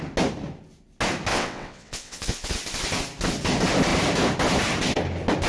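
Dozens of bijli bomb firecrackers going off in a hot kadhai (wok), set off one after another by the heat of the pan: a rapid string of sharp bangs and crackles. It slackens briefly about half a second in, then the bangs come thicker and almost continuous.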